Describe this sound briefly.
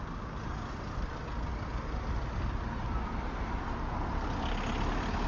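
Road traffic on a city street: a steady rumble of vehicles.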